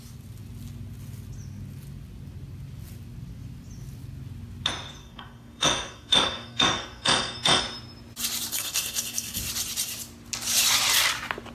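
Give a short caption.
Hard stone being worked by hand, most likely for a primitive arrowhead. First comes rubbing and scraping of rock.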